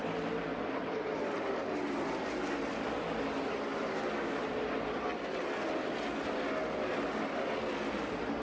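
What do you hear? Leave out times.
NASCAR Cup race cars' V8 engines running at full race speed: a loud, steady drone whose pitch slides down again and again as cars go by.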